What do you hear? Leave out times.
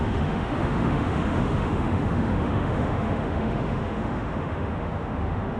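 Steady city street traffic noise at a road junction, with a red double-decker bus driving across.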